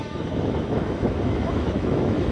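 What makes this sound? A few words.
train horn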